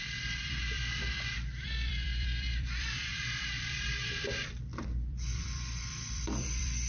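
LEGO Mindstorms EV3 robot's motors and gear train whirring faintly as it drives across the table. The whine shifts in pitch briefly about two seconds in, and a few faint clicks come in the second half.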